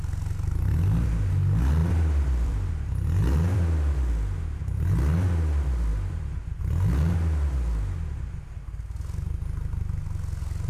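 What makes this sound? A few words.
car exhaust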